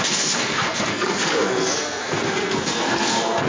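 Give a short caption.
Two men grappling barehanded on floor mats: repeated thuds, stamps and scuffs of feet and bodies colliding, with voices in a large hall.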